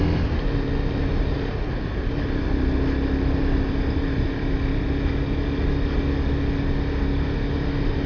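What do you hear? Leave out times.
Honda sport motorcycle's engine running under way, heard from the rider's seat.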